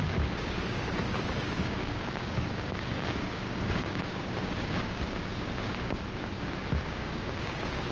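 Steady hiss of an old 1930s optical film soundtrack, with scattered faint clicks and pops.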